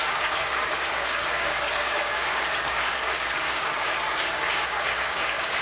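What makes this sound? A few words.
audience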